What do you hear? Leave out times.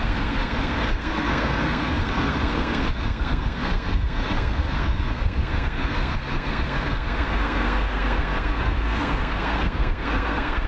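Cars driving on an open road: a steady rush of tyre, engine and wind noise with a heavy low rumble.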